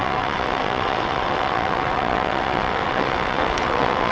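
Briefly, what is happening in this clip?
DB class 215 diesel-hydraulic locomotive running past, a steady engine drone with a thin whine over it, growing slowly louder as it comes closer.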